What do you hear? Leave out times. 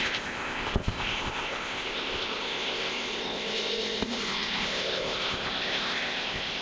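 Vintage farm tractors in a parade line driving by one after another.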